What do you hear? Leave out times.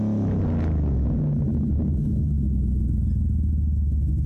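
Straight-piped exhaust of a 2001 Dodge Ram 1500's stock 318 (5.2 L) V8, revved up and let down several times while parked.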